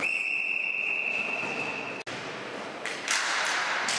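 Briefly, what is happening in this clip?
Ball hockey play on a hard arena floor: sharp clacks and thuds of sticks and ball over the shouts of players and spectators.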